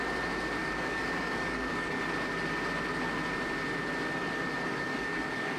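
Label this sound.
car engine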